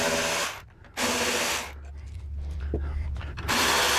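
Power driver spinning a quarter-inch hex socket to back out the handlebar clamp bolts, in three short runs of under a second each, the last one near the end.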